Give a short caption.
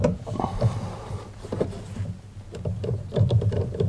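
Irregular clicks and knocks of a socket wrench on an extension loosening the nut that holds a tumble dryer's fan blade, with hands handling the plastic fan housing. A low steady hum sits underneath.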